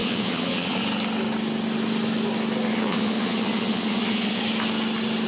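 A steady mechanical hum: one constant low drone over an even hiss of background noise, unchanging throughout.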